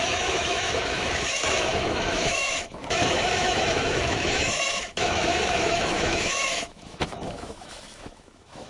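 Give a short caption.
ION battery-powered electric ice auger drilling through lake ice: a steady motor whine with the churn of the blade cutting.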